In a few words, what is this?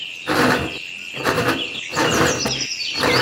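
tap handle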